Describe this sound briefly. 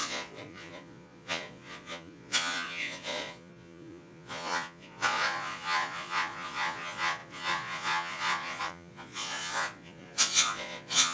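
Slotted metal spatula scraping and stirring around the bottom and sides of a metal pot of thick yogurt-based masala gravy, in many irregular strokes, with a steady low hum underneath. The yogurt is being stirred continuously until it boils so that it does not split.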